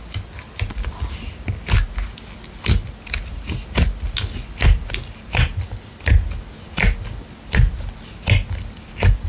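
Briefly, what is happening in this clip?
Soft clay-mixed slime being poked with fingers in a plastic tub and squeezed in the hands.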